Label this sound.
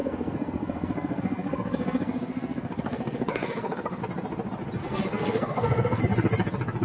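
traffic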